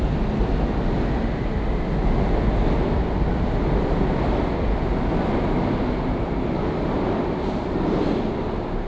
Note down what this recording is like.
Walk along the track, To the direction of the MRT station